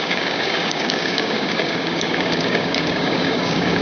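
Board wheels rolling steadily over an asphalt path, a continuous rumbling hiss with scattered small clicks and crackles from grit under the wheels.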